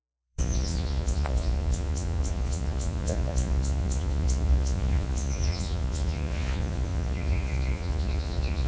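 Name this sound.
bird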